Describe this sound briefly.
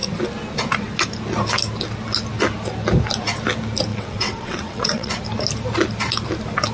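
Close-up chewing and biting of crunchy food: irregular crisp crunches and mouth sounds.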